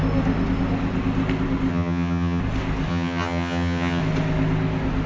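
A boat engine running steadily, a low, even hum with no change in speed. There is one brief click about three and a half seconds in.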